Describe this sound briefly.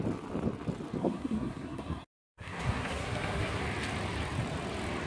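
Outdoor ride noise picked up by a smartphone on a moving bicycle: irregular low wind buffets on the microphone with tyres rolling on a paved path.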